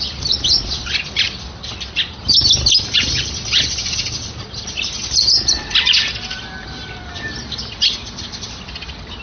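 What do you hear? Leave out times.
A flock of Eurasian tree sparrows chirping busily.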